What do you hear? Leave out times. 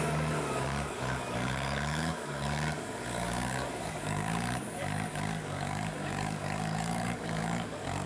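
Off-road 4x4's engine held at high revs.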